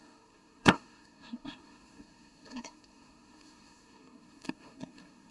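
Beehive boxes and lid being handled: one sharp knock about half a second in, then a few lighter clicks and knocks as the hive is taken apart.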